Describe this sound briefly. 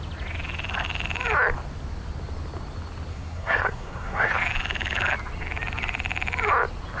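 Frogs calling.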